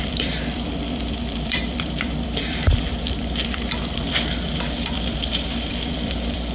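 A metal fork clicking and scraping against a ceramic baking dish while cutting into a baked meatloaf: scattered sharp clicks, the loudest about one and a half seconds in, with a dull thump about two and a half seconds in, over a faint steady hiss.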